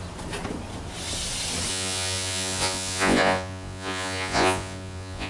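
Whiteboards being taken down and put up on a wall: a faint knock, then a sliding, rustling sound for about a second and a half, then two knocks about a second apart, the first the louder.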